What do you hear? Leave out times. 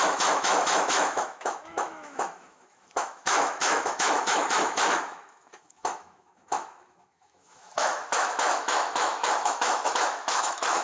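Heavy gunfire from several guns.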